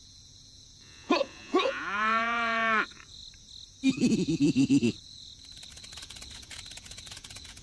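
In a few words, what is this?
cow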